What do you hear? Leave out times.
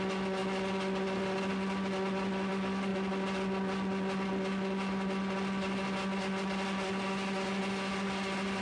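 Homemade valveless pulse jet engine running on bottled gas: a loud, steady, deep buzzing drone with a rich stack of overtones, holding the same pitch throughout.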